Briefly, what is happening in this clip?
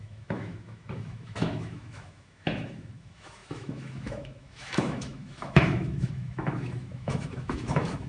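Footsteps scuffing and knocking on stone in a narrow rock-cut tunnel: a string of irregular knocks and scuffs, with indistinct voices in the background.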